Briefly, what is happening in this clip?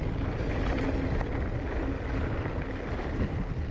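Mountain bike riding down a dirt trail: wind rushing over the microphone with tyre noise.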